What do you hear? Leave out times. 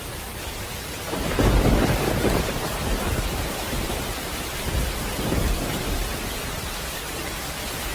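Steady rain falling.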